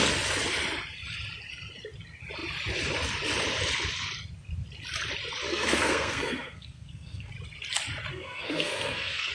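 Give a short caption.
Small waves washing onto a sandy beach.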